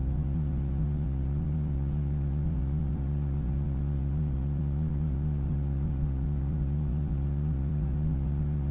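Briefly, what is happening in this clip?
Steady electrical hum with several fixed overtones, unchanging throughout: noise on an otherwise silent 8mm film transfer.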